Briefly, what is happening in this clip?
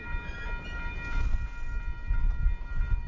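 Freight train of double-stack intermodal well cars rolling past close by: a loud, uneven low rumble and clatter of steel wheels on rail. Steady high-pitched ringing tones sit over it.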